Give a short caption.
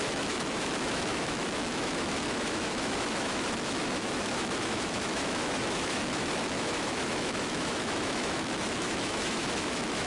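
Motorcycle cruising at steady highway speed: a constant loud rush of wind on the microphone over the engine's drone, with no change in pace.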